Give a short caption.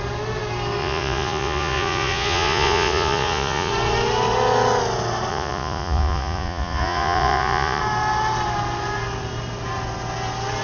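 Tarot 250 quadcopter's Emax brushless motors and propellers whining in flight, the pitch rising and falling as the throttle changes.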